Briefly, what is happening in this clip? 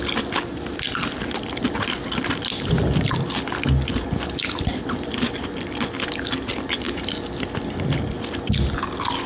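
Eating crispy, sauce-coated fried chicken: crunchy bites and wet chewing, with many sharp crackles as the breaded pieces are pulled apart by hand.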